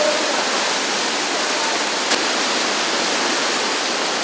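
Steady rushing of whitewater rapids on a river, with a single short click about halfway through.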